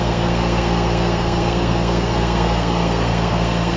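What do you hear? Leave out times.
Cessna 172's piston engine and propeller in flight, a steady drone heard from inside the cabin.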